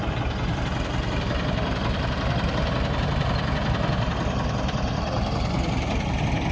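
Tractor diesel engine running steadily, a rapid even chugging.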